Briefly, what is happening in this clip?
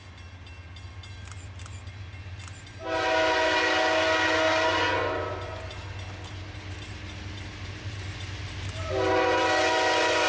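Approaching freight train's diesel locomotives, a low engine rumble growing steadily louder as they near. The lead locomotive's multi-chime air horn sounds two long blasts.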